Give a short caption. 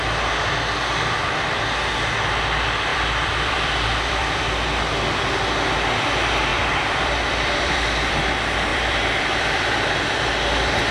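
Jet engines of a Boeing 777-300 running at low taxi power as the airliner rolls along the taxiway: a steady whine over an even rush of engine noise.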